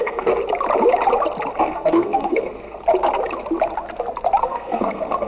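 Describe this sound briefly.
Gurgling, swirling water sounds that rise and fall in waves, with a faint steady low hum underneath.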